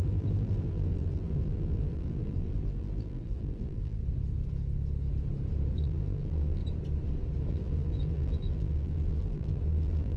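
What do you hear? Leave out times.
Steady low rumble of a Toyota Tundra TRD Pro pickup driving slowly over a rough dirt and gravel wash: engine and tyre noise with no revving or sudden knocks.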